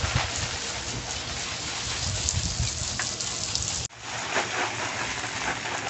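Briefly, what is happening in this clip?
Garden watering spray falling and pattering on leaves and a wooden frame, a steady rain-like hiss.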